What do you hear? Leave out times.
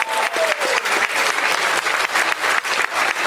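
Audience applauding: dense, steady hand-clapping.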